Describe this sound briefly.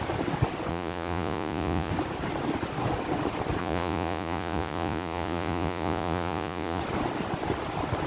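Steady rush of air and fan noise from a wind tunnel blowing on a test piece.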